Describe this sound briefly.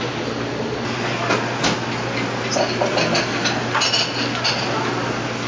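Busy restaurant room noise: indistinct voices and a steady low hum.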